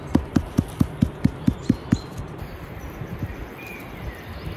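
A fast, even series of sharp knocks, about five a second, that stops about two seconds in, followed by faint outdoor background with a brief bird chirp.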